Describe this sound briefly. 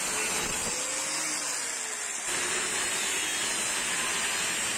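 Belt grinder running with a steel blade held against the belt, a steady motor tone under the grinding.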